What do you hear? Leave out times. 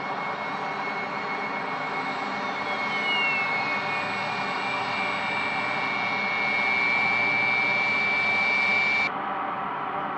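Turbofan engines of a taxiing three-engine DC-10-based tanker running, with a steady jet noise and a high whine.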